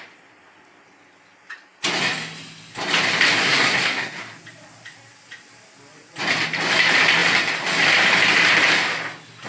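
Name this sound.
chain link machine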